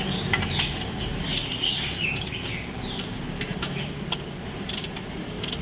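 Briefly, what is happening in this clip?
Ratcheting box-end wrench clicking in short runs as the bolts of a new clutch pressure plate are tightened down onto the flywheel, a little at a time around the plate.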